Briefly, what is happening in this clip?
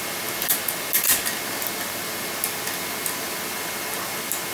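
Small, irregular metallic clicks of a hook pick working the pin stacks of a TESA T60 euro cylinder held under a tension wrench.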